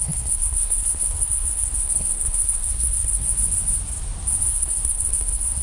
she accompanied us all the time, but when we wanted to record her, she went silent. A cricket instead
(Sony PCM D50, Primo EM172)